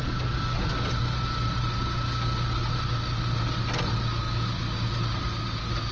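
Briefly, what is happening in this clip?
Engine and road noise inside the cabin of a moving vehicle.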